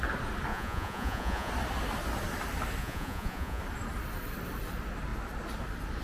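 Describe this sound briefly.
Steady city street ambience: a low, even rumble of road traffic with no single event standing out.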